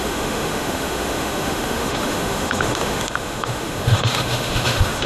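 A steady rushing hiss of water, then a scatter of sharp clicks and, near the end, low thumps.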